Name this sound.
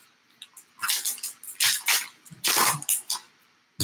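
card pack wrapper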